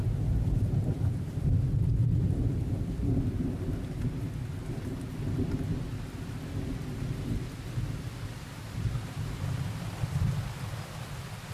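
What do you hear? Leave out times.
Thunder rolling over steady rain.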